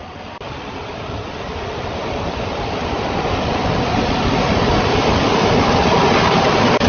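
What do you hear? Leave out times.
Horizontal band sawmill running, its blade cutting lengthwise through a large log: a steady high whine over a hiss.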